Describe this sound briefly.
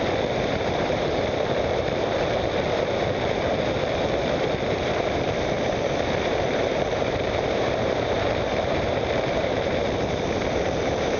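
Microlight trike in steady cruising flight, its engine and pusher propeller running at a constant, unbroken drone mixed with rushing air, heard from a camera out on the wing.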